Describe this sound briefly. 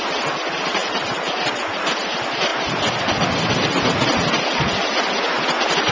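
Ocean surf washing up the shore and swirling around the legs in shallow water: a steady hiss of breaking waves.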